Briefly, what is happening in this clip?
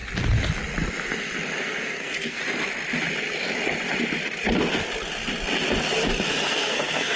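Mountain bike rolling slowly over rock and loose dirt: a steady hiss of tyres and grit, broken by a few short knocks of the bike on rock.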